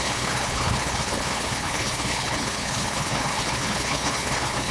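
Citroën DS engine idling steadily while the hydropneumatic suspension raises the car to the next height setting.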